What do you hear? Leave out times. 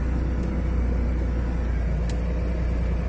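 Tractor-trailer's diesel engine running low and steady in first gear with little throttle, heard from inside the cab, with a few faint ticks.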